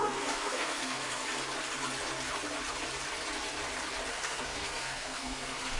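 Close-coupled WC toilet flushing: a sudden rush of water into the bowl, loudest at the start, then a steady swirling rush as it drains.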